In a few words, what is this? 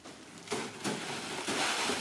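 frying oil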